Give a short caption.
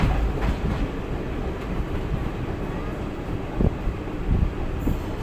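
Express train running at speed, heard from inside a passenger coach by the window: a steady rumble of wheels on rails.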